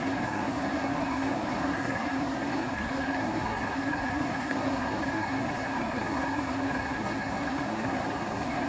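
Bosch Serie 8 front-loading washing machine running in its last rinse: the drum turns with water sloshing inside, over a steady hum that neither rises nor falls.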